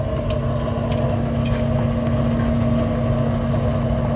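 An engine idling steadily: an even, low hum that does not change. A few faint clicks come from chopsticks stirring in an aluminium pot.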